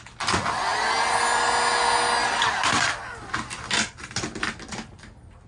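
A heat gun blows steadily for about two seconds and then cuts off. Vinyl wrap film then crackles loudly as it is stretched by hand over the bumper, followed by lighter crinkles.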